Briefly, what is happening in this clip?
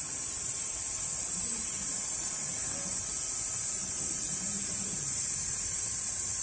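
Large-format automatic pattern sewing machine running.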